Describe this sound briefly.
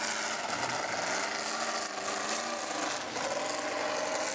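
Lifted mud-bog pickup trucks' engines revving hard under full throttle, the pitch sweeping up and dropping back again and again as the trucks power through the mud. The revving is loudest.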